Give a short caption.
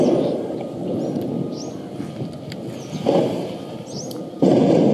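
Recorded fireworks played through a phone speaker.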